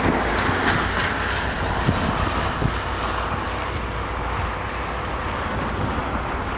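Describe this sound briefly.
Freight train of container flats and tank cars rolling slowly behind a GM GT22CW diesel locomotive, with a steady low rumble and wheel clatter on the rails.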